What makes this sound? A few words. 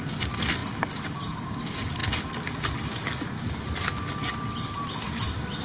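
leaf rustling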